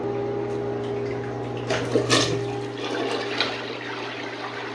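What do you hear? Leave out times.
Miniature model toilet flushing from a plastic-bottle tank: water rushes into the bowl and swirls down, drawing a wad of paper towel into the drain. It is a weak flush that its maker expects may clog for lack of power.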